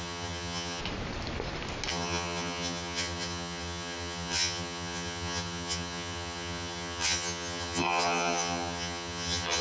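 Small plastic clicks and taps from hands working a plastic toy X-Wing model, with two sharp, louder clicks, about four and a half seconds in and again about two and a half seconds later.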